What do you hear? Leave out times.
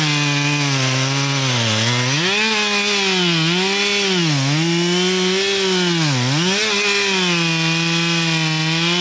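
Two-stroke chainsaw cutting into the base of an ash trunk, its engine running at high revs and repeatedly dipping in pitch as the chain bogs down in the wood.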